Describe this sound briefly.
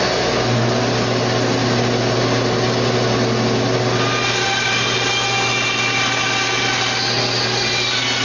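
Bandsaw running and rip-cutting a 15/16-inch white ash board along a 12-to-1 scarf slope, a rough cut to take off the bulk of the wood.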